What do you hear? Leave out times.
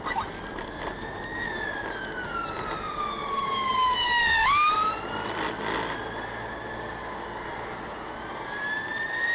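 An emergency vehicle siren wails over the drone of road and engine noise inside the vehicle.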